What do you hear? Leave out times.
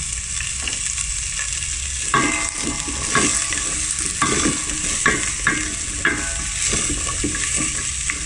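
Diced carrots and green beans sizzling as they sauté in a stainless steel pot, stirred with a spatula that scrapes and knocks against the pot at irregular intervals over a steady frying hiss.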